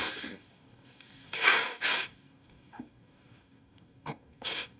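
A man sobbing, with a series of short, sharp, breathy gasps and sniffs. The loudest is a pair about one and a half seconds in.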